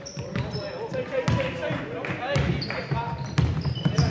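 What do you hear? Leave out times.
A basketball bouncing on a wooden court amid players' and spectators' shouts and calls, all echoing in a large sports hall.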